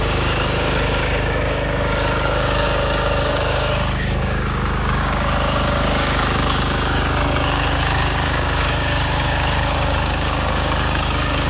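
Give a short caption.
Small engine of a walk-behind power tiller running steadily under load while its rotary tines dig through soil.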